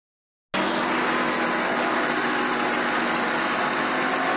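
Motor vehicle engine running steadily at an even pitch, cutting in after a moment of silence at the very start.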